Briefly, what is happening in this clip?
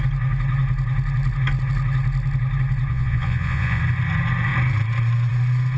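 Side-by-side utility vehicle's engine running loud and steady as it drives a rough dirt trail.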